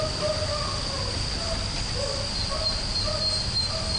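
A string of short, low hooting call notes, repeated at uneven intervals, over a steady high-pitched insect buzz and a low outdoor rumble.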